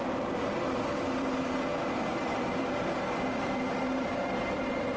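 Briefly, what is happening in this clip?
A train running past close by, loud and steady: a dense rolling rush with several steady tones over it.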